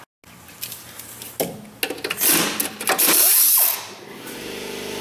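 Ratchet turning a brake fitting at a rear wheel cylinder: scattered clicks, then a louder stretch of rapid mechanical noise from about one and a half to three and a half seconds in.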